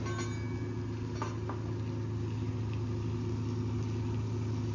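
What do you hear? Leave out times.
Food sizzling on a hot teppanyaki griddle over a steady low hum.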